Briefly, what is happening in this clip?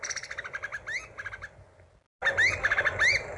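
Formosan laughing thrush calling.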